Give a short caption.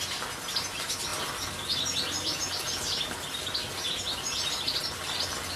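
Several European goldfinches chirping and twittering without pause, their calls overlapping in a dense, high-pitched chorus.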